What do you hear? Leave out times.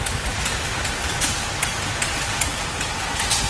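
Engine running steadily with a low rumble and many irregular knocks and clicks.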